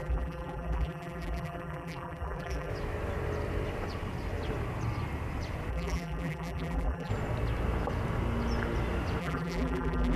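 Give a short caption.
Outdoor walking ambience: a steady low rumble of distant traffic.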